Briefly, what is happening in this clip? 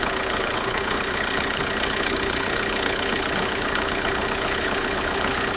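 Four-cylinder diesel engine with a rotary injection pump running.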